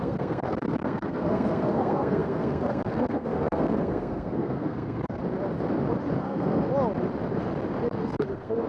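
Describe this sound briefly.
Wind rushing over the microphone of a camera worn by a skier going downhill, a steady loud rush with brief dips.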